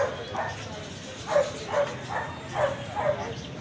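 A puppy yapping: about seven short, high yips in an irregular series, each falling in pitch.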